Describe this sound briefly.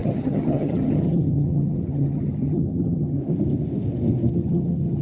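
Heavy rain falling in a thunderstorm.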